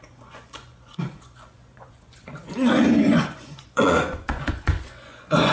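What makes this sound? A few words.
human voice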